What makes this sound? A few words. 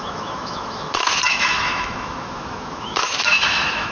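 suppressed rifle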